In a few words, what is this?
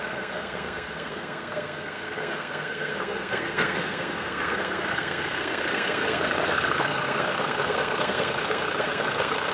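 diesel engine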